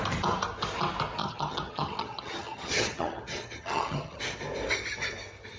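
Breathy, panting laughter in quick pulses that grows fainter and dies away near the end.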